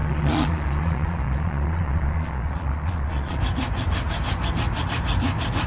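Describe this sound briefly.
Hand saw cutting through a wooden pole, stroke after stroke, shaping one end of a chair-frame leg.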